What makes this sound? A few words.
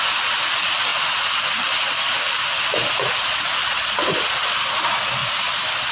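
frying vegetables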